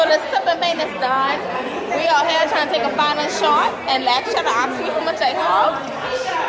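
Women talking and chattering close to the microphone, voices overlapping.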